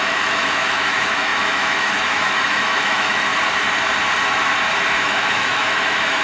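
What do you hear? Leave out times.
A kettle boiling: a steady rushing hiss and roar of water at the boil, even in level throughout.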